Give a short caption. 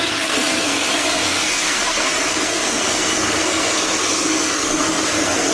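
Tankless commercial toilet flushing.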